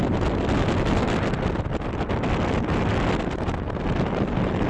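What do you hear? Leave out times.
Wind rushing over the microphone of a moving motorcycle, a steady gusty roar over the engine and tyre noise on the road.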